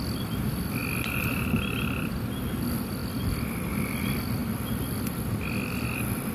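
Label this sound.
frog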